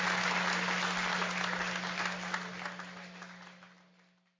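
Audience applauding, fading out to silence over about four seconds, with a steady low hum underneath.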